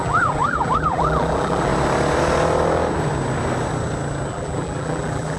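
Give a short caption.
Yamaha Sniper 150's single-cylinder four-stroke engine running at low speed amid traffic noise while riding through traffic.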